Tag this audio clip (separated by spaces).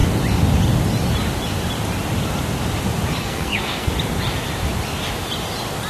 field-recording mudflats nature